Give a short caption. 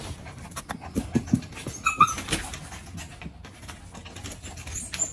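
Shih Tzu–poodle puppy whining to be given food.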